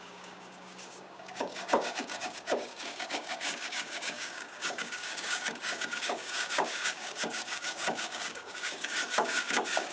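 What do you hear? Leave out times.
Hand wire brush scrubbing grime off the Land Rover Discovery TD5's steel chassis at the rear air bag seat, in quick back-and-forth strokes.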